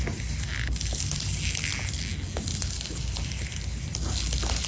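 Thick, textured tan slime being pressed and poked with fingers as it sits heaped on its jar, giving an irregular run of small crackles and pops, several a second.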